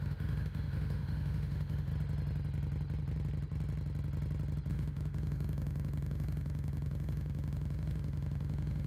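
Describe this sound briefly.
The Harley-Davidson Street XG500's 500 cc liquid-cooled V-twin idling steadily, heard close to the exhaust.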